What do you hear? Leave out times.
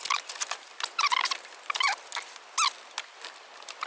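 Small screwdriver turning screws out of a camcorder's metal chassis, squeaking in short high bursts, about six of them.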